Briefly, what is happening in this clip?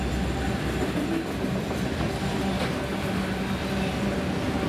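Union Pacific freight locomotive's air horn sounding four blasts, long, long, short, long: the grade-crossing signal. The last blast cuts off suddenly, and the steady rumble and clatter of the passing freight cars follows.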